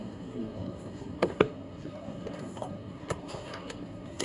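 Cardboard lash boxes and small plastic lash cases handled on a tabletop: a few sharp taps and knocks as they are moved and set down, the two loudest close together about one and a half seconds in.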